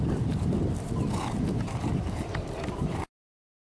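Hoofbeats of a cantering horse on turf, over a heavy low rumble. The sound cuts off abruptly to dead silence a little past three seconds in.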